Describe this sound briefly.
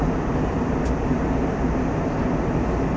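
Steady cabin noise of an airliner in cruise flight: an even, loud rushing of engines and airflow with a low hum underneath, unchanging throughout.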